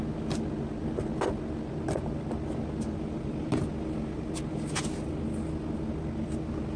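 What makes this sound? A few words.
objects handled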